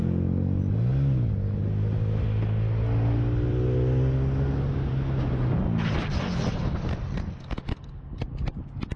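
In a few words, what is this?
motorcycle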